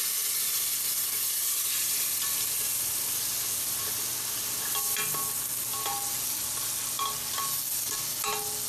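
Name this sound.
frying food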